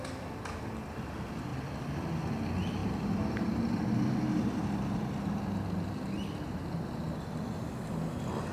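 Outdoor traffic: a motor vehicle's engine running low and steady, swelling to its loudest about four seconds in and then slowly fading as it passes.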